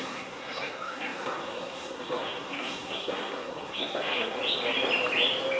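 Small birds chirping and singing, with a quick run of short chirps in the second half.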